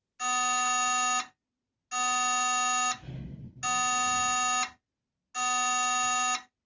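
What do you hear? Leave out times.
Failed hard disk drive with a dead logic board, its platters not spinning.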